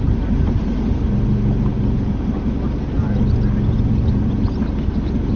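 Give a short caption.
A vehicle engine idling with a steady low hum.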